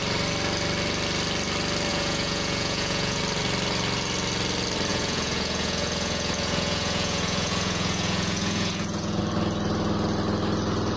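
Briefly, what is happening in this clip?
Small internal-combustion engine running with a low, uneven pulsing.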